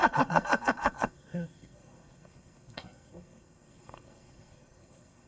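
A man's voice in short, rapid pulses for about the first second, then low-level quiet with a few faint knocks.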